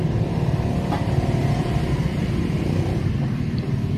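Steady low engine rumble, like a motor vehicle running close by.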